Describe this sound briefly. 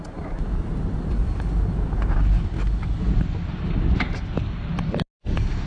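Escalator running.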